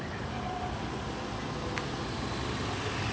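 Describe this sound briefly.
Street traffic: motor scooters and cars running past on a road, a steady engine hum.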